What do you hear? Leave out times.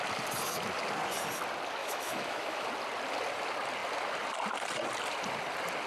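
River water rushing steadily over a rocky riffle.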